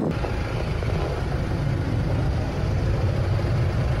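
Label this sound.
car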